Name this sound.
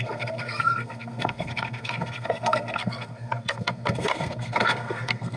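tabletop handling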